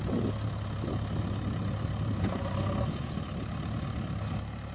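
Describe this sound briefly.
Engine idling sound of a heavy machine, laid over a toy JCB backhoe loader scene: a steady low hum that changes abruptly in tone several times where clips are joined.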